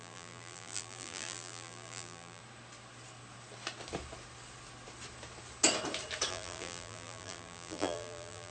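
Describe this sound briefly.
Irregular metallic clinks and rattles of a wire hamster cage as a kitten paws at its bars and base, coming in bursts.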